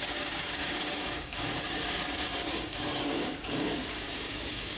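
High-pressure spray gun hissing as cavity (inner) wax is sprayed through a long nozzle hose inside a vehicle frame rail. The hiss breaks off briefly a few times.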